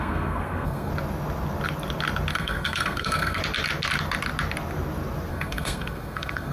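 A glass of iced peach soda being handled: a quick flurry of small clicks and crackles, then one sharper click near the end.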